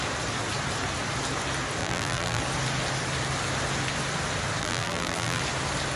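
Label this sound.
rain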